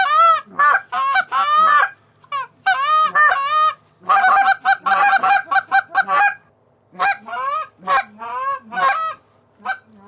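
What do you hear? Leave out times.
Loud goose honks and clucks, repeated over and over in fast runs with brief pauses.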